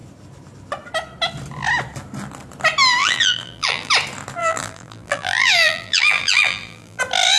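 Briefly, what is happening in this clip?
Indian ringneck parakeet calling over and over.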